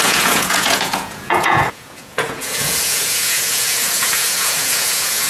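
Rustling and crinkling of hands working in the kitchen for about a second and a half, then a brief dropout and a steady, even hiss.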